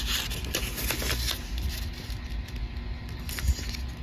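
A small square of origami paper being folded in half and creased by hand: soft paper rustling with a few sharp crackles and taps, the sharpest about three quarters of a second in.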